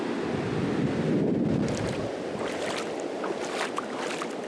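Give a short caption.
Ocean surf washing on a beach as a steady noisy hiss.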